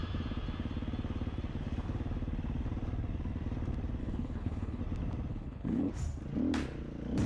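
KTM 350 Six Days dirt bike's single-cylinder four-stroke engine running as the bike rides along at a fairly steady pace. Near the end, a few sharp knocks and wavering low tones come in over it and are the loudest part.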